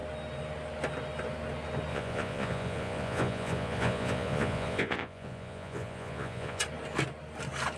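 Small clicks and knocks of plastic and metal parts being handled as the power supply board is taken out of an old DTH set-top box. They sound over a steady hum that cuts off with a louder click about five seconds in.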